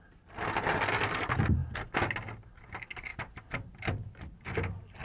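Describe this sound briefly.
Hand ratchet wrench clicking while tightening the mounting bolts of an RV stabilization jack.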